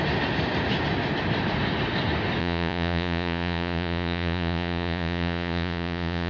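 Freight train cars rolling past with a steady rumble of steel wheels on the rails.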